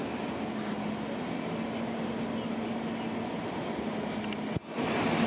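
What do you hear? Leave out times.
Fire apparatus diesel engine running steadily with a constant hum.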